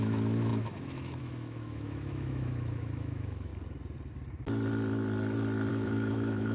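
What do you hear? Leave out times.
ATV engine running under throttle.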